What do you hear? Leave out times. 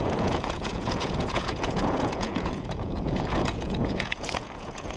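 Mountain bike riding fast down a dirt trail: wind buffeting the microphone over the rush of knobby tyres on dirt, with frequent knocks and rattles as the bike hits bumps.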